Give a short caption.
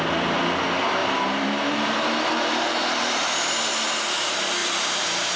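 Turbocharged diesel engine of a 7,500 lb super stock pulling tractor running at full power while hauling the weight sled, its note wavering up and down under load.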